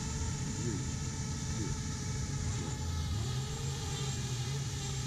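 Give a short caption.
Several FPV racing quadcopters' brushless motors spinning at idle on their launch pads, armed before a heat. They make a steady, multi-toned whine, broken by a few short throttle blips that rise and fall in pitch.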